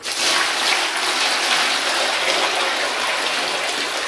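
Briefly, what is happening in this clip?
Water poured from a metal vessel into a plastic tub.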